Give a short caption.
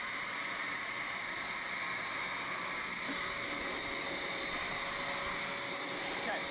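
Bissell Lift-Off Deep Cleaner Pet upright carpet cleaner running steadily through a cleaning pass over carpet: a loud, even suction-motor noise with a high whine.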